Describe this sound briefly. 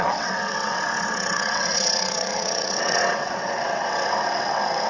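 ATV engine running under throttle as the quad ploughs through a flooded ditch, its pitch rising and falling, with water splashing and sloshing against the machine.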